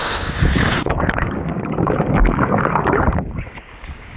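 Rushing air at first, then an action camera plunging into lake water about a second in: a splash, followed by muffled underwater bubbling and churning. It settles and breaks back to the surface near the end.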